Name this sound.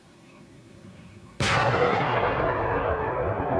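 firework shell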